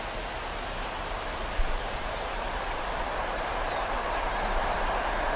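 Distant TEP70 diesel locomotive with a passenger train approaching: a low, even running noise that grows steadily louder. There is a dull bump about two seconds in, and a few short, downward-sliding bird chirps.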